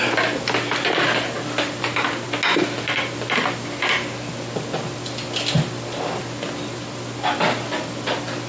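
Scattered light clicks and taps of Ethernet and power cables being handled and plugged in to power up a PoE access point, over a low steady hum.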